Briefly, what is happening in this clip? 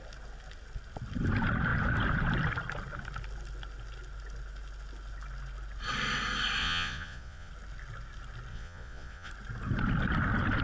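Scuba diver breathing through a regulator underwater.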